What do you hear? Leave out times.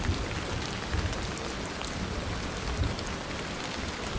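Steady rain falling, with low rolls of thunder.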